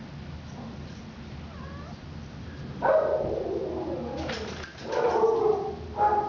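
Playing dogs letting out a series of whining yowls that fall in pitch, starting about two and a half seconds in and coming again several times toward the end.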